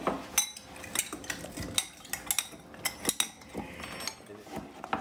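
Metal spoon clinking and tapping against drinking glasses, a quick irregular run of short ringing clinks.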